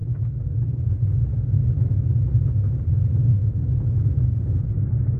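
Car driving slowly along a rough, wet lane, heard from inside the cabin: a steady low rumble of engine and tyres.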